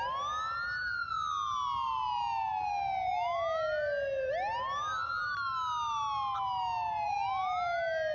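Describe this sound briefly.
Ambulance siren on a wail.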